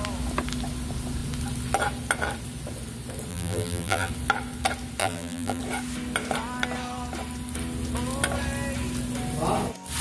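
Sliced onion, garlic and ginger sizzling as they sauté in a frying pan, with a metal spoon clicking and scraping against the pan as they are stirred. After a brief break near the end, the sizzling goes on with raw chicken pieces in the pan.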